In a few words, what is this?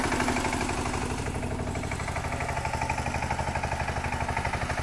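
power tiller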